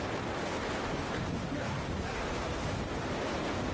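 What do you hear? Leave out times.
Strong wind from a nearby tornado rushing and buffeting the microphone in a loud, gusty, steady noise.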